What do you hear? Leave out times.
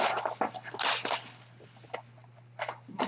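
Wrapped trading-card box being torn open and handled: irregular crinkling and crackling of the wrapper and cardboard.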